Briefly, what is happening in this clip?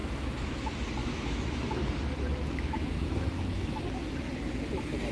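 Steady traffic noise at a rain-wet street intersection: a constant low rumble with tyres hissing on the wet road.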